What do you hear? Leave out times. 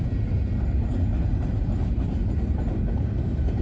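Union Pacific freight train's covered hopper cars rolling past close by: a steady, loud rumble of steel wheels on the rails.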